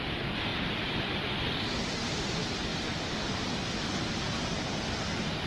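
Kivach waterfall and its rapids: a steady rush of falling, churning water, turning brighter and hissier about one and a half seconds in.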